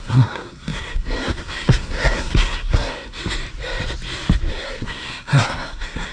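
Heavy, rhythmic panting of a hiker climbing a steep stepped mountain trail, out of breath, with the low thuds of his footsteps; two harder puffs stand out, one about half a second in and one near the end.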